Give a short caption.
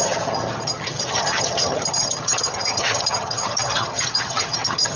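A Norwegian Elkhound/Keeshond puppy and a boxer play-wrestling: irregular scuffling and mouthing noises with short dog vocal sounds and breathing.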